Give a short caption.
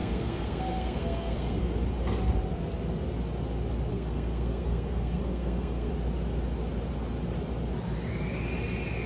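Inside an electric commuter train standing at a platform: a steady low hum of the car's equipment.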